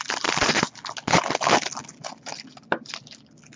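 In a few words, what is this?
trading cards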